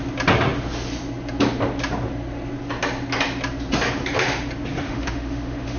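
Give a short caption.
Gural electric cheese slicer running with a steady motor hum, its carriage sliding across the blade with frequent light ticks.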